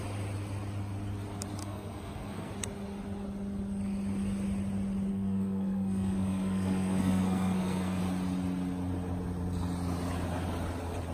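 A low, steady motorboat engine drone over small waves washing onto the beach.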